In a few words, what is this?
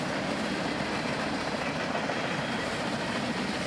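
freight train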